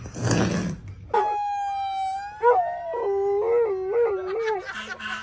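A dog howling in long, wavering notes at a passing fire truck's siren, which is heard along with it. The howling starts about one and a half seconds in, after a couple of short noisy bursts.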